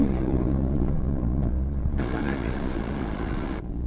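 Steady low rumble of a Class 158 diesel train running along the line, heard from inside the carriage.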